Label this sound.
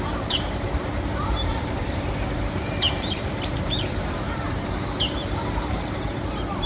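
bird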